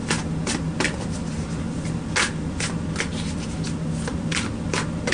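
A deck of tarot cards being shuffled by hand: irregular light clicks of cards sliding and tapping, a few per second, with one louder one about two seconds in, over a steady low hum.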